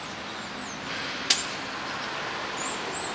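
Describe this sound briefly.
Steady distant city traffic noise.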